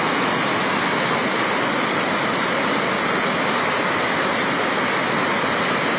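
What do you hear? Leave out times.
Athirappilly Falls in full flood: a loud, steady rush of falling water that never lets up.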